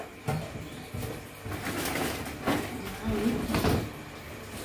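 Dry fried crackers (kerupuk) rustling and clattering against plastic as they are tipped and handled into a plastic storage jar, in several short bursts, the loudest near the end.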